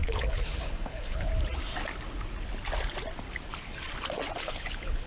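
Lake water lapping and sloshing against a float tube, with a few short sharp splashes about four seconds in as a small hooked bass is played at the surface.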